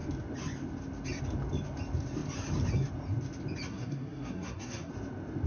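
Moving train heard from on board: a steady low rumble of running gear, with frequent short clicks and rattles from the wheels and fittings.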